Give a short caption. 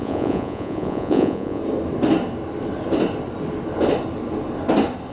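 Kintetsu Series 23000 Ise-Shima Liner electric train running, heard from inside its front passenger cabin.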